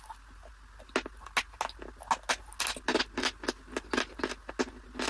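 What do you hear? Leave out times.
Close-miked biting and chewing of a dry, brittle chunk of food.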